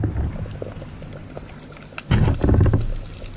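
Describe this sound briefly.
Underwater sound picked up by a camera in its housing on a coral reef.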